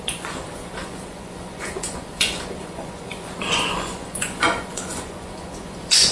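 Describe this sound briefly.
Eating sounds from a person eating slimy ogbono soup and semolina with her fingers: scattered wet smacks and sharp clicks.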